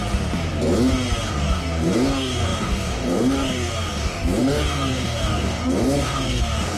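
A Yamaha RX King's 135 cc single-cylinder two-stroke engine revved in repeated throttle blips, about one every second and a bit, each rising and falling in pitch.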